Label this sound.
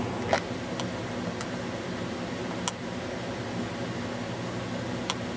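background hum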